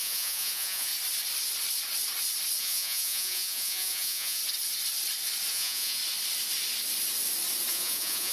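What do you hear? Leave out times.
A jet of steam hissing steadily from a commercial steam cleaner's hand gun as it is sprayed over a car engine bay.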